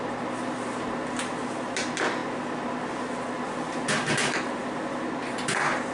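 A few small plastic clicks and knocks as a marker pen is handled, capped and put into a pen cup, with a cluster of clicks about three and a half seconds in and the loudest knock near the end. A steady low hum runs underneath.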